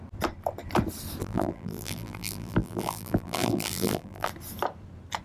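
Paper rustling and rubbing as hands press and smooth glued paper pieces flat on a journal page, with scattered small taps and clicks.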